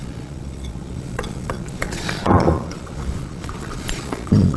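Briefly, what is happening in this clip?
A spoon stirring a thick yogurt sauce in a small ceramic ramekin.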